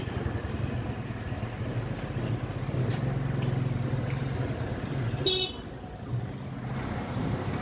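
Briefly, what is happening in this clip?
A motor scooter's engine running steadily as it rides along, with road noise.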